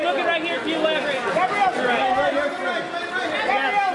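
Several voices talking over one another: press photographers calling out to people posing for pictures.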